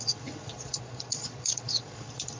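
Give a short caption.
Metal knitting needles clicking against each other as stitches are worked: light, irregular ticks.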